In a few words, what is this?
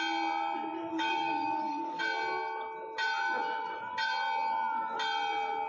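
temple bell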